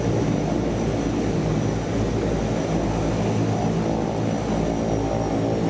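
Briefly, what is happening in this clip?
Floatplane's propeller engines running steadily, heard from inside the cabin as it runs on the water after touchdown.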